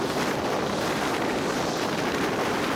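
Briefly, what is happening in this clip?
Steady road and wind noise from a car driving on a highway: a continuous, even rush with no distinct engine note.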